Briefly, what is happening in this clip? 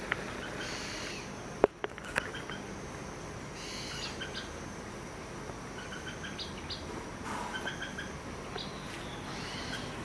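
Morning chorus of several birds singing and calling from the trees: repeated short chirps and whistled, sweeping phrases. A few sharp clicks stand out.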